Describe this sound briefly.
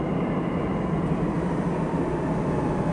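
An electric metro train arrives at an underground platform and brakes to a stop.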